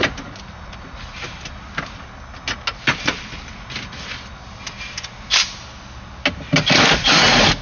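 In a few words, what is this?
cordless drill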